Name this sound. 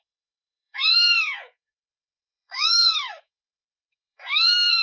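kitten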